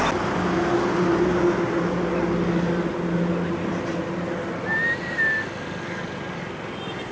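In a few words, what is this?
road traffic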